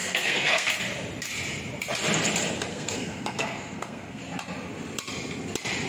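Construction-site clatter: irregular metal knocks and clanks, several a second, as steel scaffold pipes and formwork parts are handled and hammered, over a steady background din.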